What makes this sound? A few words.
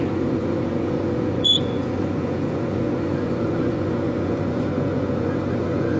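payment terminal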